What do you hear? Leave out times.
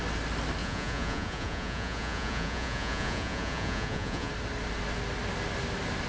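LiAZ 5292.22 city bus heard from inside the passenger cabin while driving: a steady low engine and drivetrain rumble, with a whine that climbs in pitch several times as the bus gathers speed.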